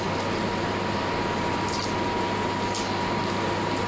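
Soft wet mouth sounds of someone eating fried instant noodles with chopsticks: a few brief slurping and chewing smacks about two and three seconds in, over a steady background hum.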